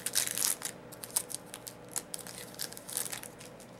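Foil trading-card pack wrappers crinkling and tearing as cards are handled: a run of quick crackles and rustles, busiest in the first second and again near the end.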